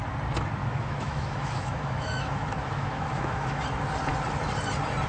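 Steady low engine rumble of classic cars moving at low speed: a mid-1950s Ford sedan rolling toward the microphone with a 1960s Ford Mustang close behind it.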